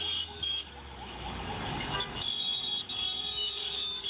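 Busy street traffic ambience: a low rumble of vehicles with horns sounding on and off.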